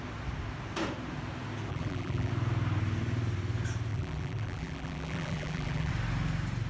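Low rumble of passing motor traffic, swelling twice, with one sharp click about half a second in.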